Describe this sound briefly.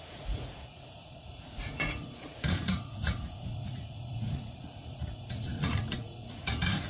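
Steel open-end wrench clinking and tapping against the metal nut and burner parts of a Coleman 220E lantern while the main nut is being worked loose, with scattered small metallic clicks.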